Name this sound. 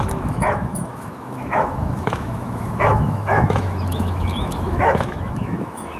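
animal call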